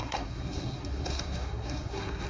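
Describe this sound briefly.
Dishes being washed by hand: ceramic plates and a metal pot clinking sharply now and then, with water running from a hose into the pot. A steady low rumble runs underneath.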